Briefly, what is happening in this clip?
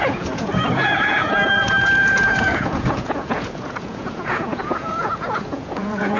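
Domestic chickens clucking on and off.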